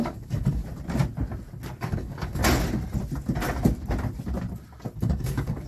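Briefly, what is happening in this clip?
Tup lambs shuffling about inside a livestock trailer: hooves scuffling on the floor and irregular knocks against the metal sides and partition gate, over a low rumble.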